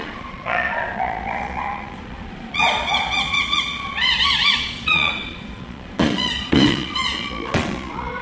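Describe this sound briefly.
Dog giving a series of high, rising-and-falling whines and yips in short runs.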